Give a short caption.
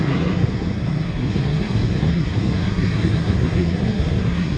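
Jet engines of a Ryanair Boeing 737 running at high power as the airliner rolls along the runway.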